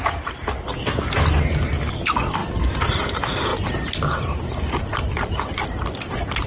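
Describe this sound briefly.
A person chewing and crunching mouthfuls of rice with silkworm pupae and spiders, eaten by hand, in a series of short crisp crunches.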